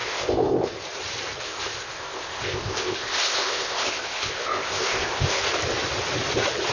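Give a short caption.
Steady rushing noise of water and wind outdoors, with wind buffeting the microphone.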